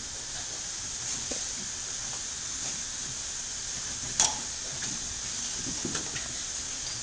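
Soft scuffles and taps of a boxer puppy and a cat play-fighting on carpet, over a steady high hiss, with one sharp knock about four and a half seconds in.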